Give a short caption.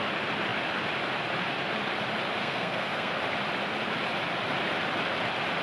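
Fast, swollen mountain stream rushing over rocks.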